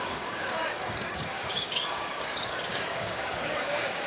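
A basketball being dribbled on a hardwood arena court during live play, over a steady crowd murmur.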